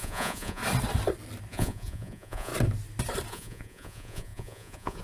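Cardboard mailer box rubbing and scraping as a carded action figure in its blister pack is slid out of it, with a few light knocks of card and plastic, the loudest about three seconds in.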